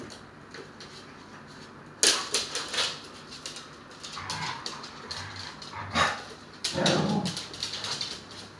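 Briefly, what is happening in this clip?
Siberian husky mother and puppies barking and yipping in play.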